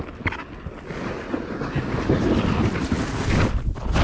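Rushing, scraping noise of a small board sliding fast down a snowy slope, with wind buffeting the microphone. It grows louder as it goes, with a sharp knock near the end.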